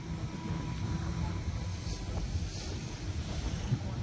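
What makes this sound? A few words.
engine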